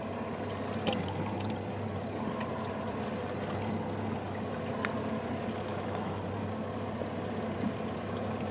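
Boat motor running steadily at low speed, a continuous even hum, with water sloshing against the hull and a couple of light clicks.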